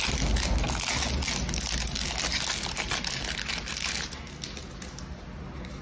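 Foil booster-pack wrapper crinkling and crumpling in the hands as it is torn open and pulled off the trading cards, a dense crackle that dies down about four seconds in to the fainter handling of the cards.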